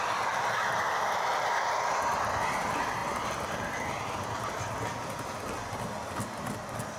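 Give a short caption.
HO scale model train rolling past on the track.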